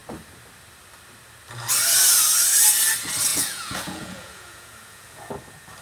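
Power saw cutting wood for about two and a half seconds: a loud rasping hiss over a motor whine that wavers and then falls away as the cut ends. A short knock comes shortly before the cut and another near the end.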